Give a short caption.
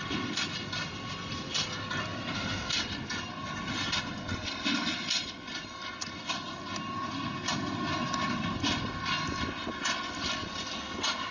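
Claas Quadrant 2200 large square baler working straw behind a Claas tractor: a steady engine and drivetrain hum.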